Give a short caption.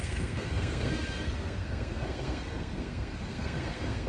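Double-stack intermodal freight cars of a CN freight train rolling past at speed: a steady, loud rumble of steel wheels on rail, with a few brief clanks along the way.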